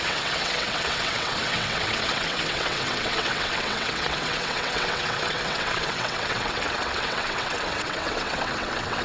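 Water gushing steadily out of the open end of a PVC pipe onto the ground, drawn up from a deep well through a no-electricity pump setup.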